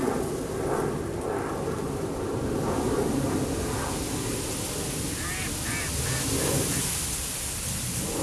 The wind in the reeds and a small barge arriving in the sluice (Ruisbroeck sluis).